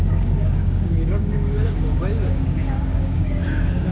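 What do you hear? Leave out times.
Steady low rumble of a bus engine and road noise, heard from inside the moving bus, with faint voices in the cabin.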